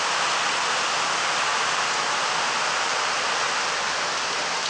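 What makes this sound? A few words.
waterfall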